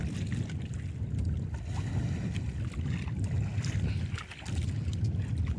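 Wind buffeting the microphone aboard a small outrigger fishing boat: a loud, uneven low rumble. Light clicks and taps come from handling the longline's hooks and fish.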